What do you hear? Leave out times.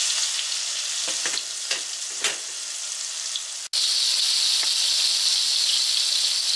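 Breaded pork chops frying in hot shortening in a cast-iron skillet: a steady sizzle of bubbling oil.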